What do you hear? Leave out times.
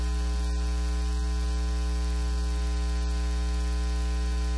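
Steady electrical mains hum, a low buzz with many overtones, at a constant level throughout.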